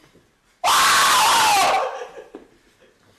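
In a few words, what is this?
scream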